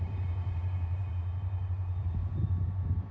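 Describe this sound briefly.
Freight cars being shoved over a rail yard hump: a steady deep diesel locomotive drone throughout.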